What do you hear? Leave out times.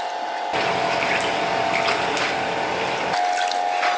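Cut mustard greens being rinsed by hand in a plastic bowl of water: soft sloshing, splashes and drips as the leaves are swished and lifted into a plastic colander. Faint, over a steady thin tone.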